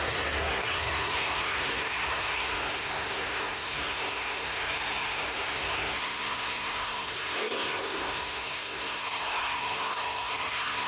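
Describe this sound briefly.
Angle grinder grinding aluminum box-section stanchions, shaping their tops to a fair line.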